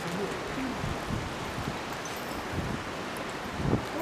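Steady hiss of light rain falling, with faint voices low in the background.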